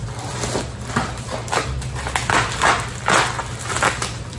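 Plastic bubble wrap crinkling in a string of irregular crackles as a wrapped bottle is handled and cut open with scissors.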